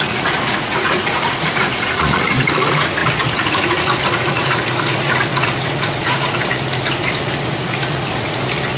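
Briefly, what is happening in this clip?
Backed-up sewage water swirling and draining down a stainless steel kitchen sink.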